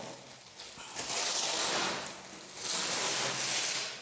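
Thin plastic bag and wrap crinkling and rustling as it is handled, in three long stretches of crackly rustle.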